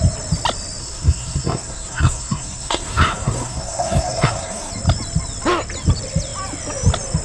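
A recorded heartbeat thumping in pairs about once a second, layered with humpback whale calls that glide slowly in pitch and scattered higher animal squeaks.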